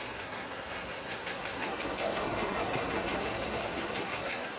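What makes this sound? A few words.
heron chicks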